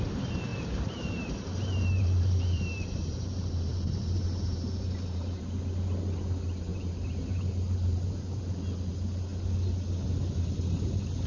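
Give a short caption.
A boat's outboard motor running steadily at low speed.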